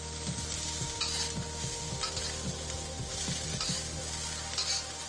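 Bean sprouts sizzling in a hot oiled wok on high heat while a spatula stirs and turns them, with irregular scrapes and light clicks of the spatula against the wok.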